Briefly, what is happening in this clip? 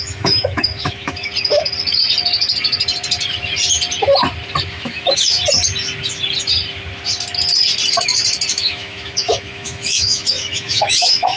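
A rooster's beak tapping on a plastic tabletop as it pecks grain, in quick irregular clicks, over steady high chirping of small birds.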